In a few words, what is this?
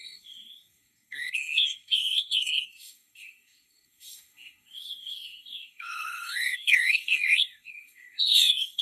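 magpie-robin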